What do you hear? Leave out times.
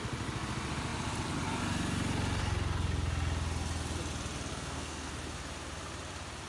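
A motor vehicle's engine running close by.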